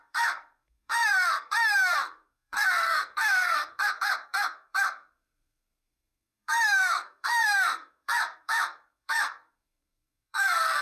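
The Grind Crow Call 2, a crow locator call, blown in runs of two to five harsh caws, each dropping in pitch, with short silent pauses between runs. It is a turkey-hunting locator call meant to make gobblers shock gobble.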